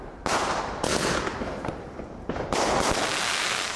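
Aerial fireworks going off overhead: a sudden bang about half a second in, then dense crackling, and another sharp burst a little before the end.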